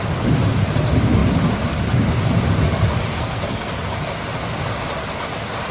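Distant thunder, a low rumble that swells and slowly fades over a steady hiss. The sound starts abruptly just after the start and cuts off suddenly near the end.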